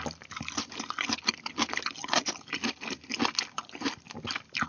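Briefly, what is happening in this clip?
Close-miked eating of pork belly kimchi stew: wet chewing, slurping and mouth sounds, with spoon scrapes against the bowls.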